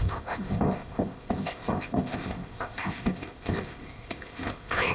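A golden retriever and a Jack Russell puppy play-fighting on wooden decking: irregular scuffles and knocks of paws and bodies on the boards, with a louder flurry about four and a half seconds in.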